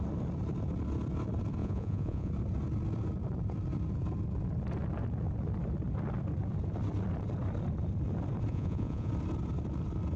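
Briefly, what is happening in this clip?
Motorbike engine running steadily while riding, heard from on the bike, with wind rushing over the microphone.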